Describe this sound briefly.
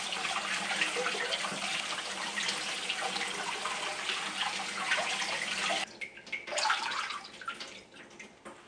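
Small birds chirping faintly.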